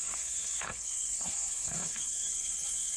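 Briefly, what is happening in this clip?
Steady high-pitched chorus of insects.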